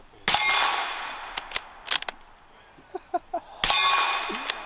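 Two suppressed carbine shots about three seconds apart, each with a metallic clang that rings on and fades over about a second, like a hit on a steel target.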